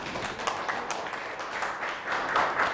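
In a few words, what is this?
applause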